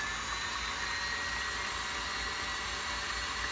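KitchenAid stand mixer running, beating eggs in its glass bowl: a steady motor whine over an even rushing noise, its pitch rising slightly at the start and then holding.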